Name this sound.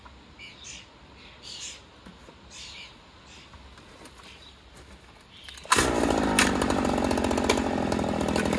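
leaf blower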